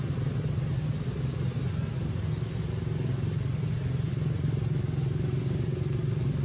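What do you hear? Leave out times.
A steady low rumble throughout.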